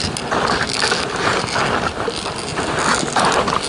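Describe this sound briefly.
A climber moving over snow and rock: irregular crunching and scraping steps, with short sharp clinks of metal climbing gear scattered throughout.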